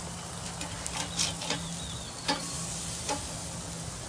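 Ribeye steaks sizzling on a wire grill grate over a charcoal and wood fire, with a few sharp clicks scattered through.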